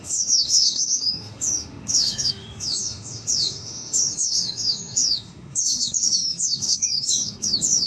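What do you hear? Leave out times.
A flock of white-eyes (pleci) chirping and twittering together in rapid, overlapping high notes.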